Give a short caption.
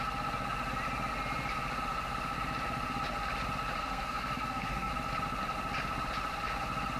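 Sailboat's engine running steadily at low speed: a continuous drone with a steady high whine over a low rumble.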